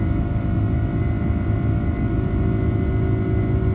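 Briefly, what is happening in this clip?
Boeing 767-300ER's twin General Electric CF6-80C2 turbofans at takeoff thrust, heard from inside the cabin during the takeoff roll and initial climb.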